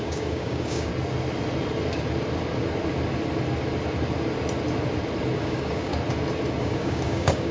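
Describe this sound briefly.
Steady hum of commercial kitchen machinery.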